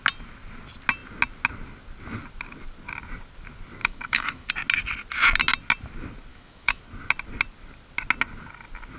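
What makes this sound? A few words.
fishing reel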